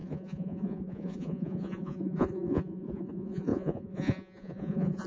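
A child's ride-on toy police car rolling over a concrete sidewalk: a steady rumble of wheels on the pavement, broken by a few sharp knocks.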